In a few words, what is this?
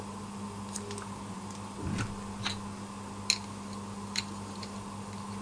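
plastic parts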